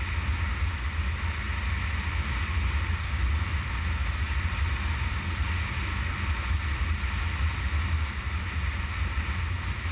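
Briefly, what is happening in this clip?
Motorcycle riding at a steady speed on a gravel road: constant engine and tyre-on-gravel noise under heavy wind buffeting on the camera's microphone.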